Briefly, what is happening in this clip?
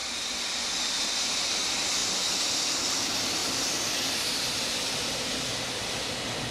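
Freight train of green oil tank wagons running through the station behind an electric locomotive.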